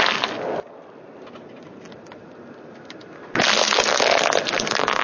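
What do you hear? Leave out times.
Car tyre rolling over bell peppers and crushing them.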